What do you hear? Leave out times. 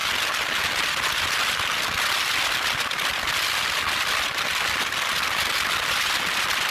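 Wind rushing and crackling over the microphone of a motorcycle cruising at highway speed: a steady, noisy hiss with constant fine crackle and no pauses.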